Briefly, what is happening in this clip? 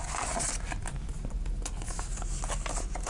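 Paper prop-money bills rustling and crinkling as hands sort and count them, with the clear plastic pouches of a cash binder crinkling as a bill is slid in; an irregular run of short rustles and ticks.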